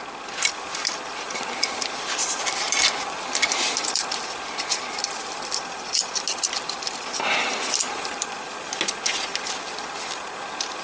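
Light, irregular clicks and taps of plastic model parts and wiring being handled with gloved hands, with a few sharper clicks now and then.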